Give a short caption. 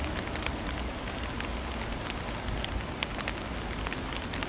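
Steady rain falling, with many small drop ticks over a constant hiss and a low rumble underneath.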